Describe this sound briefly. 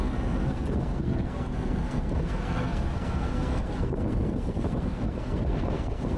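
Steady road noise of a car driving on a wet road, heard from inside the cabin: a low rumble with tyre hiss.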